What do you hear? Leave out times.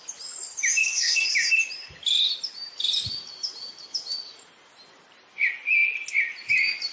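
Several birds chirping and singing, a dense run of quick high calls.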